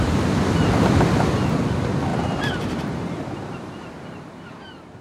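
Coastal ambience: a steady rush of wind and sea with a run of short bird calls, the whole fading away toward the end.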